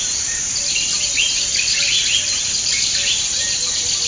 Unnamed Road, Gambia - Mara Kissa dawn
Dawn in Mara Kissa near river, during mango season.
20 June 2004, ~06:00